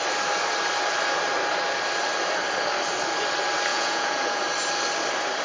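An aircraft's turbine engine running steadily: a continuous rush with a fixed high whine on top.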